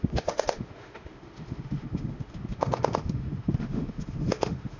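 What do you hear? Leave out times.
Scissors snipping through leather shoe lining, trimming the excess inside a lasted upper: short runs of quick crisp snips with pauses between, over a steady low background hum.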